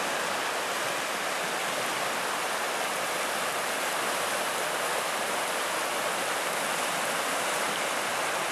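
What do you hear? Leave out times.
Swollen river in flood rushing fast through a wooded valley: a steady roar of churning water.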